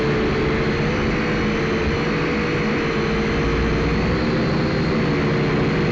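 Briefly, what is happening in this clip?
Syma X5C quadcopter's four small brushed motors and propellers whining loudly, picked up right beside them by its onboard camera. The pitch wavers slightly as the throttle changes.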